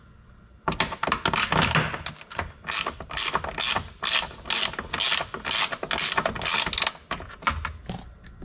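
Socket ratchet clicking as it turns a 10 mm nut or bolt, in a run of short strokes that settles into an even rhythm of about two a second.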